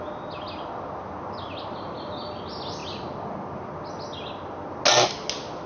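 Daisy Powerline 1101S spring-piston air rifle firing once about five seconds in: a single sharp crack with a short ring-off, then a faint click. Birds chirp in the background before the shot.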